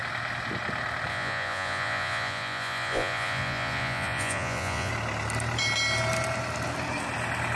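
Mahindra 575 DI tractor's four-cylinder diesel engine running steadily at low speed under the load of a heavily loaded sugarcane trolley. A sharp click about two and a half seconds in, and a short high-pitched beep about five and a half seconds in.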